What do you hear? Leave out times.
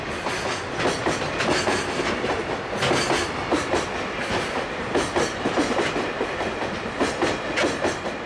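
Electric freight train approaching and passing at speed.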